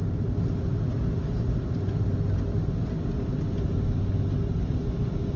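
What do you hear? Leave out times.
Steady low rumble and engine drone heard inside a passenger jet's cabin as it rolls along the ground, with no marked change in pitch or loudness.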